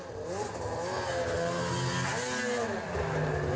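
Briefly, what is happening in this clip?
2001 Arctic Cat ZR 800 snowmobile's two-stroke engine revving as it rides past, its pitch wavering up and down.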